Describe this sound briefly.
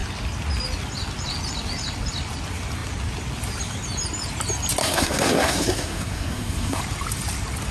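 Running water trickling and sloshing under a steady low rumble, with several louder splashes and short high chirps repeated now and then.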